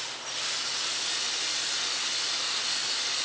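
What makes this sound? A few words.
cylinder hone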